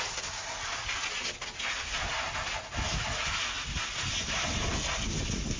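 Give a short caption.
High-pressure washer jet hissing steadily as it blasts dried mud off a truck's tyres and steel wheel rims, water splashing off the rubber.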